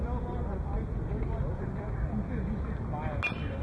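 A baseball bat striking a pitched ball: a single sharp crack about three and a half seconds in, with faint voices of people at the field underneath.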